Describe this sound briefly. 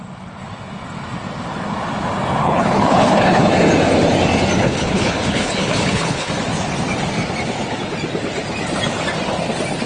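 Electric-line freight train passing close by.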